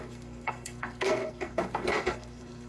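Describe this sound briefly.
A spoon scraping and clinking against a stainless steel pot as meat is stirred on the stove. The knocks come irregularly.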